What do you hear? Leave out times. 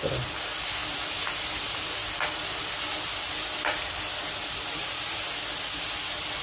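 Hot oil sizzling steadily in a wok as minced pork and cheese pieces deep-fry.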